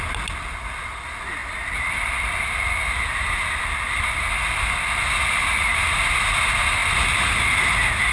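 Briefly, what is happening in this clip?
Steady rush of wind over the camera microphone in flight under a paraglider.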